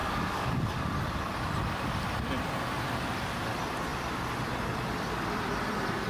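Steady road traffic noise, a continuous mix of passing cars with no single event standing out.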